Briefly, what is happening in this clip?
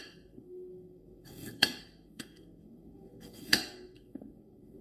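Kitchen knife clinking against a ceramic plate while an apple is sliced on it.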